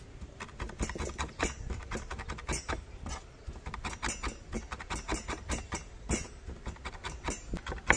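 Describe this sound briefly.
Steel chef's knife chopping fresh rosemary on a wooden cutting board.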